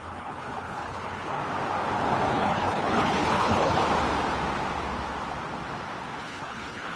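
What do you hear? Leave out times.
A car passing on the street.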